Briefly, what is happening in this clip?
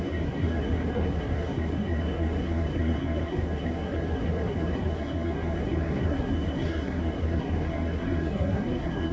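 An Indian Railways passenger train's LHB coaches rolling steadily past close by: a continuous low rumble of wheels on the rails, even in loudness throughout, with faint steady high tones above it.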